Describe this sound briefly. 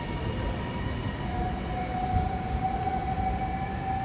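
AnsaldoBreda Class 72 electric multiple unit accelerating away, its traction motors giving a steady high whine of several tones over a low rumble.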